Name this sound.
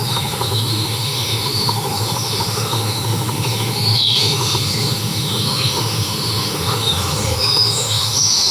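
birds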